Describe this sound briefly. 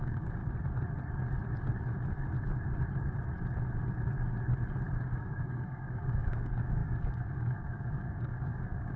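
Steady, muffled rush of wind and tyre noise from a bicycle riding on a wet road, with a few faint clicks.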